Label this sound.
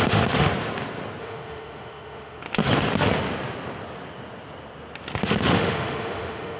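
fireworks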